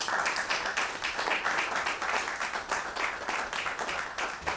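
Audience applauding, many hands clapping at once; it breaks out suddenly.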